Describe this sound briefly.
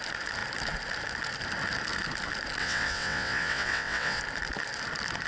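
Skis sliding and scraping over packed snow while skiing downhill, a continuous crackling hiss.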